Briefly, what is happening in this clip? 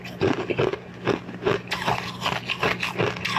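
Close-miked biting and chewing of pieces of translucent pink crystal candy, a dense, irregular run of crisp crunches and crackles.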